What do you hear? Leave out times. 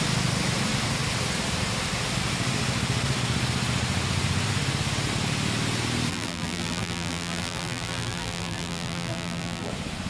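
A steady rushing noise, spread evenly from low to high.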